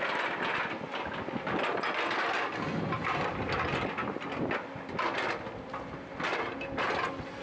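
JCB crawler excavator's diesel engine working under load while its steel bucket scrapes and drags rocks and loose soil, with irregular clattering knocks of stone throughout.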